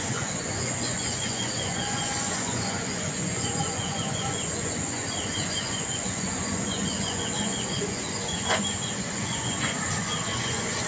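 Outdoor garden ambience: insects droning steadily at a high pitch, with a bird repeating short chirping phrases over and over.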